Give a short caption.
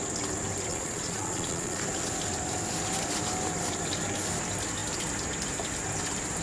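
Steady rushing of flowing water, with a constant high-pitched whine over it.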